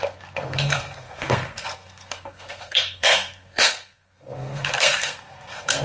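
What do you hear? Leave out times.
Flush cutters snipping and snapping off 3D-printed plastic support material: sharp, irregular clicks and cracks.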